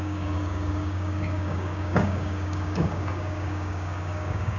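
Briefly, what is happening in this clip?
John Deere 690B excavator's 404 diesel engine running steadily as the machine tracks slowly toward the trailer.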